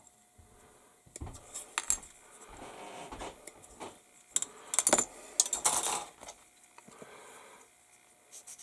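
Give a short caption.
A small plastic model part being sanded with a sanding stick: runs of fast, even rubbing strokes, stopping and starting several times. Clicks and knocks of the plastic parts sprue being handled come first.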